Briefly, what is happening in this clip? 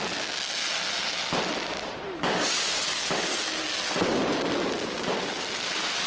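Fireworks going off all around: firecrackers and rockets banging over a continuous crackle.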